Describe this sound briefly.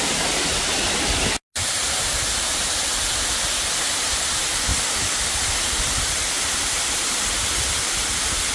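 Seeweidbach waterfall's thin stream of water falling down a rock face, a steady rushing hiss; the falls are running at low flow.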